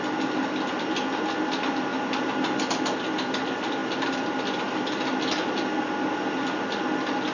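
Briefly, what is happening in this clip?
Typing on a computer keyboard: quick, irregular key clicks in bursts over a steady electrical hum.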